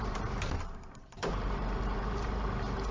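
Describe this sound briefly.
A steady motor hum with faint scattered clicks.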